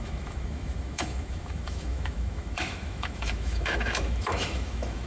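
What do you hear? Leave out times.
Irregular clicks and light knocks of hand tools and engine parts being handled during work in a car's engine bay.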